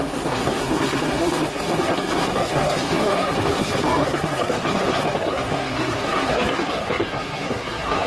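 A steam-hauled passenger train passes close by: its coach wheels clatter over the rail joints while the locomotive's exhaust works beyond them. The sound slowly dies away as the train pulls off into the distance.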